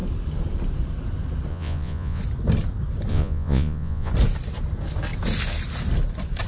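Road noise and wind buffeting through an open side window of a moving car: a steady low rumble, with a few brief knocks and rustles.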